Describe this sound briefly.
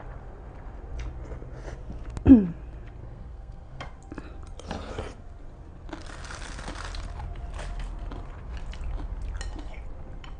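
Close-up eating sounds of a bowl of boat noodle soup: noodles and broth slurped in several short pulls, with chewing and small mouth clicks between.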